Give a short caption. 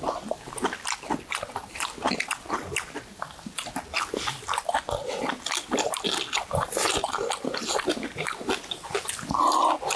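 Close-miked eating: people chewing squid and radish soup with rice, with many short clicks of spoons and chopsticks against stainless steel bowls.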